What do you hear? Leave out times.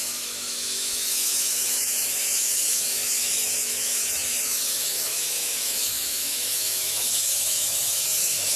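StarQ W3 electric pressure washer running with a steady motor hum while its foam cannon sprays with a loud, continuous hiss.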